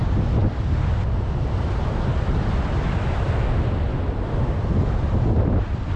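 Surf breaking and washing up a sandy beach in strong wind, with the wind buffeting the microphone as a heavy, steady rumble.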